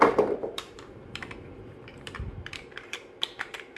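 Plastic robot-toy parts clicking and clattering as they are handled and fitted together, a string of sharp irregular clicks with the loudest near the start.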